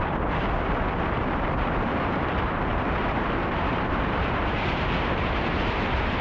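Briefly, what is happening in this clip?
Wind buffeting the microphone of a rider on a moving bicycle: a loud, steady rush of rumbling noise.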